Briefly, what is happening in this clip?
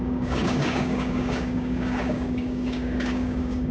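Seed grain poured by hand into a plastic tub, rattling in a series of short pours spread through, with a steady low hum underneath.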